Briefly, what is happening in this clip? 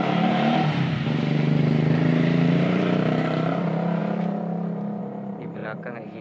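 A motor vehicle's engine passing by.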